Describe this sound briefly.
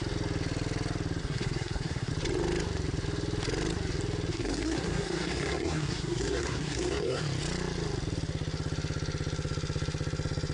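Pit bike engine running at a steady low speed.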